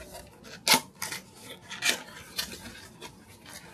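Small paperboard box handled and opened by hand: a sharp tap about a second in, then several softer clicks and scrapes of cardboard as the tuck flap is pulled free and the lid lifted.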